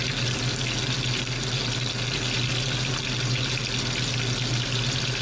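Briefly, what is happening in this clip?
Squid rings sizzling steadily as they deep-fry in hot oil in a wok, a continuous crackling hiss, with a steady low hum underneath.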